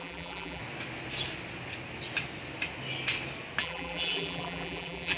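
Small hand trowel digging and scraping into loose garden soil: a string of faint, irregular clicks and scrapes.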